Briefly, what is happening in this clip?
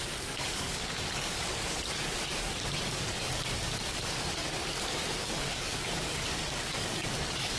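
Steady rain falling: an even hiss with faint, scattered drop taps.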